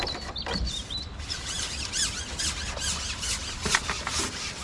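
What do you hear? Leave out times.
Carbon match-fishing pole being shipped out, its sections rubbing and squeaking as it slides out over the water.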